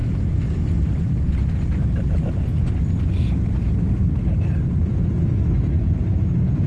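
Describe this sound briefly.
Boeing 777-300 cabin noise from a window seat over the wing as the airliner rolls along the ground after landing: a steady, loud low rumble of wheels and engines.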